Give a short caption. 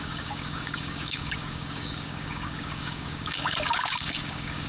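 Water splashing and trickling in a shallow stream as raw chicken pieces are rinsed by hand.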